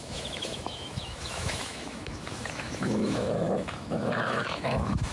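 Border collie puppies growling as they play-fight. The first half is quiet, and two short rough growls come in the second half.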